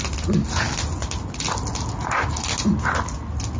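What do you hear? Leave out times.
Open wood fire crackling faintly as sticks and embers are shifted and fed in.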